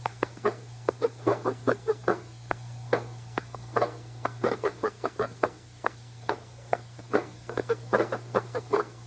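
An uneven run of short, sharp clicks and taps, one to three a second, over a steady low hum.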